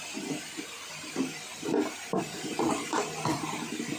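Handling clicks and knocks as a welding-pen cable's lug and connector are fitted onto the terminals of a spot welder. There is a cluster of sharp taps about one and a half to three and a half seconds in, over a faint steady hum.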